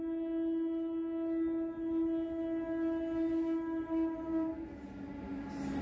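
WAG-7 electric locomotive's horn sounding one long steady note that stops about four and a half seconds in, after which the rumble and clatter of the train's wheels on the rails takes over as the locomotive passes close by.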